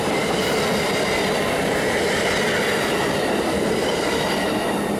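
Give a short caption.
Amtrak passenger train of stainless-steel Amfleet coaches passing close by at speed.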